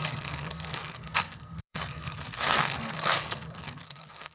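Clear plastic bag crinkling as the squishy toy sealed inside it is gripped and turned in the hands, in irregular bursts.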